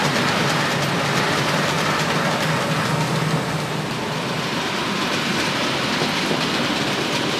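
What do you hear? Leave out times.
HO-scale Märklin model freight train of hopper wagons rolling along the track, a steady clattering rumble of metal wheels on rails.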